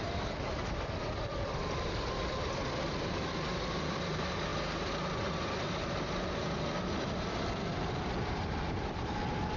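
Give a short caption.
Sodi rental go-kart's engine running hard, its pitch rising and falling as the kart speeds up out of corners and slows into them, over heavy wind rush and rumble on the onboard microphone.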